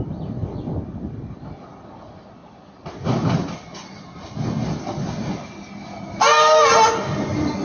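Electric suburban train arriving at a station platform, its wheels rumbling and clacking over the rails in uneven surges, then a short horn blast of about half a second near the end, the loudest sound. A faint steady whine follows the horn.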